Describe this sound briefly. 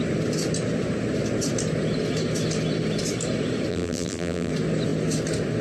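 Outdoor ambience: a steady background hiss and low hum.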